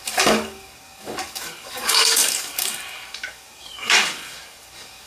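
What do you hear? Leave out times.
Irregular metal clunks and clatter as a supercharger is worked loose and lifted off a Mercedes V8 engine.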